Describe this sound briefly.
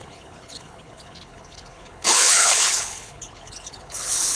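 Cordless drill-driver running in short bursts, about nine in all and mostly in pairs of a longer and a shorter burst, driving screws into the timber frame. Small knocks and handling sounds come between the bursts.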